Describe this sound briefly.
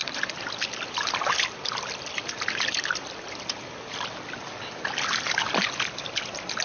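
Water splashing and trickling in irregular bursts as hands scoop water over a large opened shell and it runs off, with quieter stretches in between.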